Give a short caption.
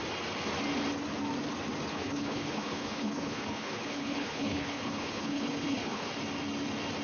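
Food-processing plant machinery running steadily, a mechanical hum with a steady whine over it. The pitch and character change abruptly a few times.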